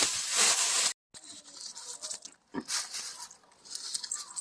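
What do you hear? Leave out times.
Blanched napa cabbage being tossed with a wooden spoon in a stainless steel bowl: a wet, crackly rustling. After a brief break it turns fainter, with light pattering as sesame salt is sprinkled over the leaves.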